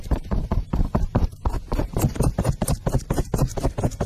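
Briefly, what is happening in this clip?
Fingertips rubbing and pressing on the silicone ears of a binaural dummy-ear microphone, heard right at the ear.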